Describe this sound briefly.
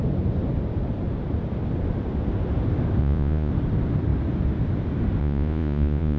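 Wind buffeting the microphone over the steady rush of ocean surf, a dense low rumble with no distinct events.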